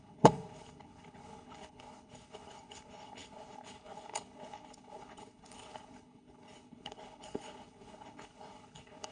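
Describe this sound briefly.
Gloved fingers pressing grease into the needle rollers of a needle roller bearing: soft rubbing and crinkling of glove and paper.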